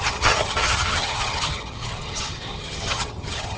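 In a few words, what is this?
paper rustling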